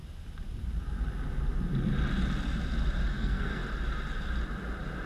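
Automatic car wash air dryer blowers running: a steady rush of air with a low rumble and a faint whine, growing louder about a second in as the car moves under them.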